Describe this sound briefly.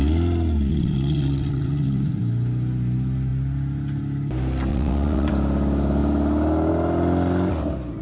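Subaru engine swapped into a VW Beetle running at the exhaust just after starting: a steady idle.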